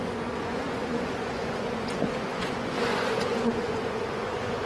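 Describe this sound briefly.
Honeybees humming steadily in a mass around an open hive, a level drone.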